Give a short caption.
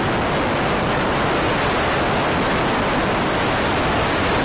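Steady, even hiss on the RC plane's FPV audio feed.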